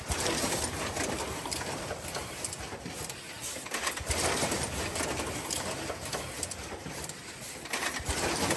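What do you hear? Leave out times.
Automatic plug crimping production line running.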